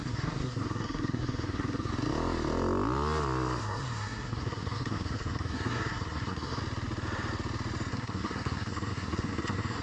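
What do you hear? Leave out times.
Enduro motorcycle engine, an HM Locusta, revving up and down over and over as it is ridden slowly over rough trail terrain, with the throttle opened in short bursts several times.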